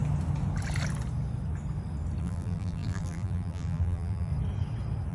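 Floodwater trickling, with a few faint drips, over a steady low rumble.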